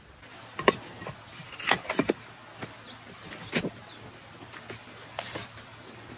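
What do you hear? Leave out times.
Split firewood and pieces of bark knocking together as they are stacked by hand into a small pile.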